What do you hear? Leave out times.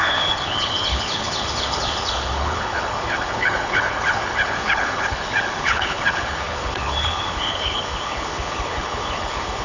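Eastern wild turkeys calling faintly: several rattling gobbles among scattered short sharp calls and clicks, with small birds chirping.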